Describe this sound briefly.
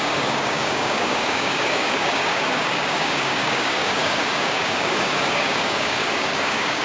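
PET bottle washing line running: a steady, even rushing noise of the plant's machinery at work.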